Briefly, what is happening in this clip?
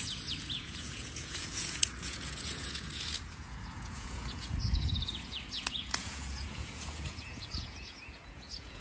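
Small birds chirping in short repeated phrases.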